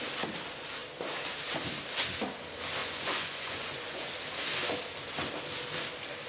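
Plastic packaging crinkling and cardboard rustling as a welding machine is lifted out of its shipping box, in a dense run of irregular crackles.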